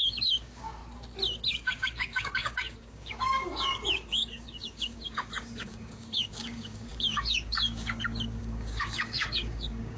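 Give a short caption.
Young Aseel chickens clucking and calling with many short, high calls in quick succession while they feed.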